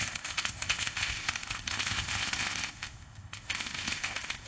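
A string of firecrackers popping and crackling in rapid succession, with a short lull about three seconds in.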